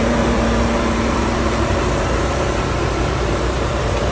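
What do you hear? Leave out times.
A steady mechanical hum with a few constant low tones over a faint hiss, unchanging throughout.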